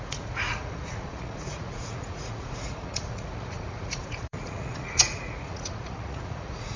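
Eating sounds: chewing, with scattered small clicks of metal chopsticks against a plastic takeout rice container and one sharper click about four and a half seconds in.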